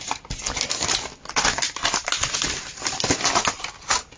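Clear plastic sleeves holding metal cutting dies crinkling and rustling as they are handled and shuffled on a table, in irregular crackles that die away near the end.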